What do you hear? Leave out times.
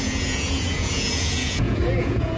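Shipyard work noise.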